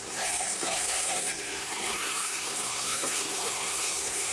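Electric motor and gear drivetrain of an RC rock crawler whining as the truck crawls over rocks, the pitch stepping up and down with the throttle.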